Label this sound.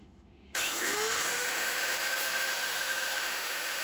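angle grinder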